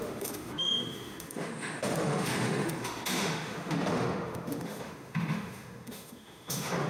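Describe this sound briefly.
Handling noise.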